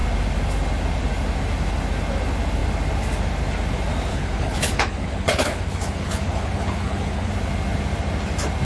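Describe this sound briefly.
Boeing 777-300ER passenger cabin noise: a steady low rumble and hum from the aircraft, with a few short clicks and knocks scattered through it.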